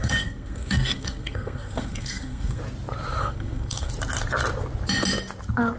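Metal spoon scraping and clinking on a ceramic plate, with a few sharp clinks, and a person chewing a mouthful of crunchy chatpate, a spicy puffed-rice snack.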